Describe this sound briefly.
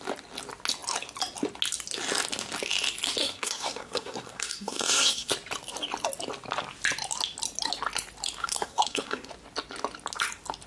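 A person chewing and biting thick slices of raw tuna, a dense, irregular run of short wet mouth clicks and smacks.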